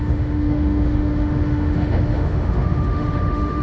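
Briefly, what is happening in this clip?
Steady mechanical hum from a slingshot ride's machinery, a low drone with fainter higher tones held at one pitch, over a low rumble.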